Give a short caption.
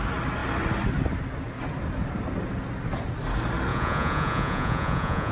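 Forklift engines running as the forklifts move over a ship's steel loading ramp.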